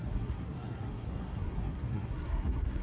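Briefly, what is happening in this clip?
Outdoor parking-lot ambience: a steady low rumble of road traffic and wind on the microphone.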